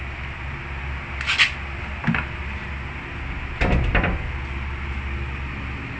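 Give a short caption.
A few short knocks and clicks of hands and phone handling against a glass mirror and shelf.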